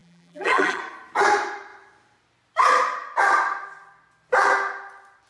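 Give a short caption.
Harlequin Great Dane puppy barking: about seven loud barks, mostly in pairs, each echoing briefly off the hard tiled walls.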